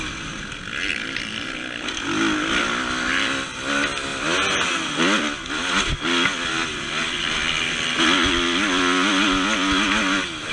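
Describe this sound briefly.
Motocross bike engine heard close up from on the bike, revving up and down continuously as it is ridden hard over the track, its pitch rising and falling with throttle and gear changes.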